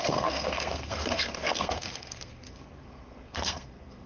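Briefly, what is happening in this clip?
Packaging being torn open and crinkled while unwrapping a turntable.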